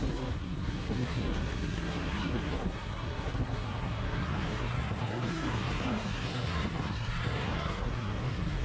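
Wind rushing over the microphone of a moving motorcycle, with engine and road noise underneath. The sound is steady and loud.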